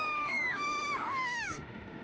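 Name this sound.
scream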